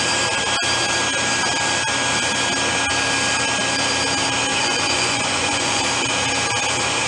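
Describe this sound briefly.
Tool-and-cutter grinder running, its pink grinding wheel grinding the cutting edge of a small end mill: a steady motor hum and whine with the noise of the wheel on the steel.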